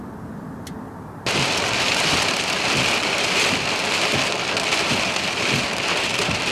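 Heavy thunderstorm downpour: dense rain falling hard, cutting in abruptly about one and a half seconds in after a quieter low rumble.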